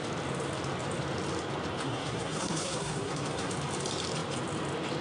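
Coarse seasoning rub shaken from a shaker bottle onto a raw ribeye steak, the granules falling with faint scattered ticks over a steady low background hum.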